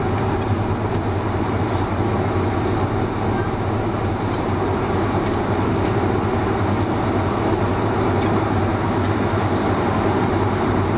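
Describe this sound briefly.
Steady cabin noise inside a jet airliner rolling along the runway after touchdown: a low, even engine hum with rumble.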